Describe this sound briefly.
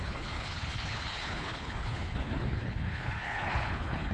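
Cars passing a bicycle on a country road.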